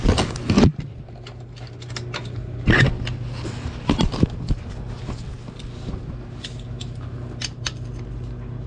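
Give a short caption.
Hand tools on metal as an 8 mm socket is worked on the two oil-filter cover bolts of a Yamaha YZ450F.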